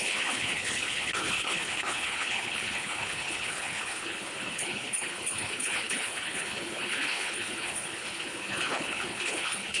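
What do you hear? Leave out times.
Chopped onions and tomatoes sizzling in oil in a metal kadai, with a metal spatula scraping and clinking against the pan.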